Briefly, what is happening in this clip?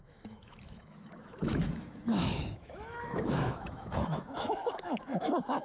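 Water splashing and lapping around a camera held at the water's surface, with louder splashes.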